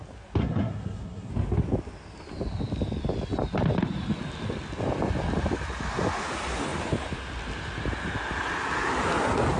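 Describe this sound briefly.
Fireworks.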